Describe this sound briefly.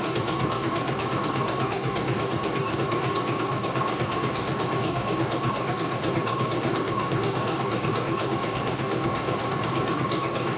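CNY E900 computerized embroidery machine stitching a design: rapid, even needle strokes over the steady whine of its motor.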